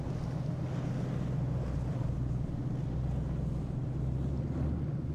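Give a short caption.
Boat engines running through rough inlet water, with waves and wind buffeting the microphone.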